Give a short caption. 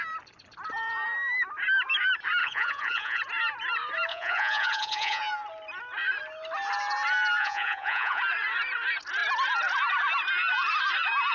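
A flock of birds calling over one another in rapid, overlapping honking calls.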